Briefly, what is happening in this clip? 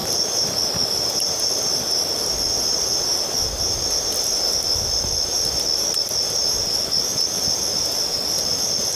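Crickets chirping in a steady, fast high trill, over a wood campfire burning with a low rustle and an occasional faint crackle.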